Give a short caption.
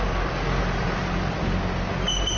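Diesel engine of a container tractor-trailer running at low speed as it comes up to a sharp bend, a steady low hum with road noise that slowly grows louder.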